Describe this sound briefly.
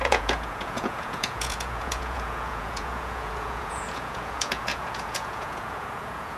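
Plastic hatch cover of an RC speedboat being handled and fitted back onto the hull.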